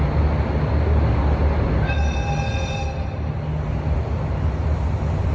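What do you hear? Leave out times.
KiHa 183-5200 series diesel multiple unit pulling in along a platform: diesel engine rumble and rail noise grow as it approaches and rolls past.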